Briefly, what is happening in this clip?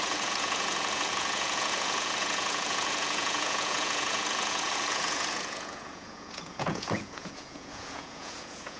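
Kia Cerato's 2.0-litre G4NA four-cylinder petrol engine idling steadily, heard close up at the open engine bay.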